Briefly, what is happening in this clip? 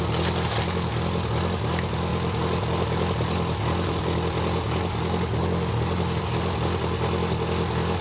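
1945 Waukesha ICK auxiliary power unit engine running steadily at a low idle. The owner says the governor won't kick in, so it can't be brought up to speed.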